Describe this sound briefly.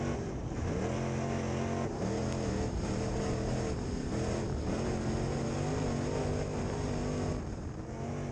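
Dirt late model's V8 engine at racing speed, heard from inside the car.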